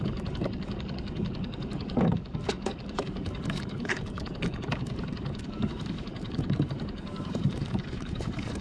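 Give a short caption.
Irregular knocks and clicks of fishing tackle being handled against a small plastic skiff's hull and deck.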